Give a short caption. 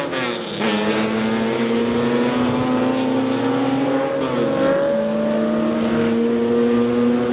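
Historic front-engined sports-racing cars at full throttle.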